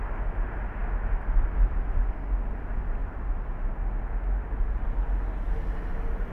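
Steady road noise of a car driving: a low rumble with tyre and engine hum, and no distinct events.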